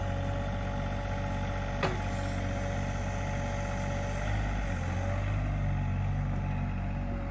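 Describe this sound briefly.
Sany SY35U mini excavator's diesel engine running steadily as the machine tracks and works.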